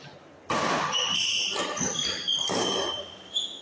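Badminton rally: sharp racket hits on the shuttlecock, four of them about a second apart, each ringing briefly in the hall, with high squeaks of shoes on the court floor between them.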